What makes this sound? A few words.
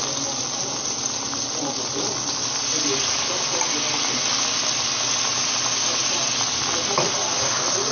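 frying food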